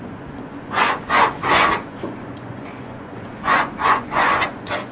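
Short rasping strokes of a small hand tool drawn over a paper pattern laid on material on a cutting table: three quick strokes, a pause, then four more.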